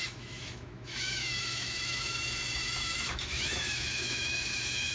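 LEGO Mindstorms EV3 robot's motors and gear trains whining as it drives. The high, steady whine stops briefly near the start and again about three seconds in, then picks up again each time.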